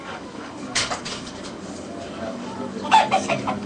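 Chickens clucking, with a sharp knock about a second in and a short run of high clucks near the end.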